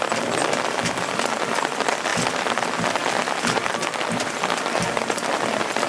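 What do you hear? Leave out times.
Steady heavy rain, with many irregular sharp drop hits pattering on an umbrella held over the microphone.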